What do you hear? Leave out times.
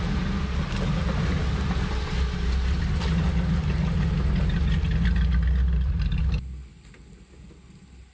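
Jeep engine running at low crawling speed close by, with scattered sharp knocks of tyres on rocks.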